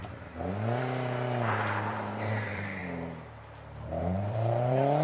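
Rally car engine revving hard on a gravel stage: it climbs in pitch about half a second in, holds, drops away near the middle, then climbs again.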